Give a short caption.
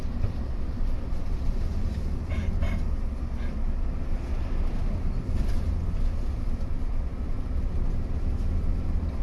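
Bus engine and road noise heard from inside the cabin: a steady low rumble as the bus drives along the highway.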